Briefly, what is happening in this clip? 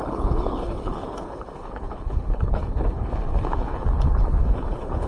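Onewheel XR being ridden at speed: a dense, steady rumble of its tyre rolling on pavement, with wind on the low-mounted microphone.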